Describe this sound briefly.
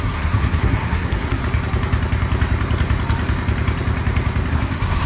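A small engine running steadily, a low unbroken drone, with scattered faint clicks over it.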